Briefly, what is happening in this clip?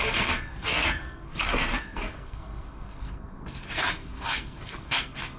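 Irregular metal clanks and knocks, with a few louder bangs, as a heavy engine is shifted and lined up on an engine stand.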